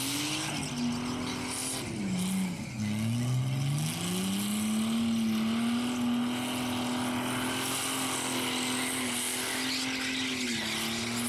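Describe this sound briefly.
Holden VL Commodore's engine held at high revs in a burnout, rear tyres spinning and smoking with a steady hiss.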